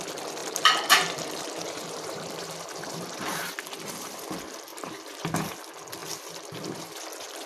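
Thin flour-and-sugar slurry pouring into a pot of simmering beef stew in a steady trickle. A brief, sharp clatter comes about a second in, likely the container against the pot.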